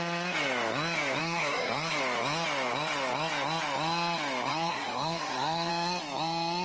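Gasoline two-stroke engine of an HPI Baja 5SC radio-controlled truck, its revs rising and falling about three times a second as the throttle is worked. Near the end the revs climb smoothly and hold at a higher, steady pitch.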